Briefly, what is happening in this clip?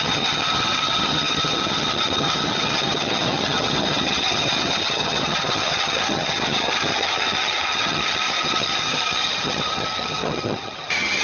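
F-35B fighter jet engine running, a loud roar with a steady high-pitched whine.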